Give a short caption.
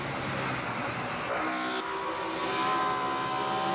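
Ford Escort Mk2 RS 2000 hillclimb race car driven flat out, its engine revving hard and the note rising and dropping between gears and corners, with some tyre squeal. It is heard in several short takes that change abruptly.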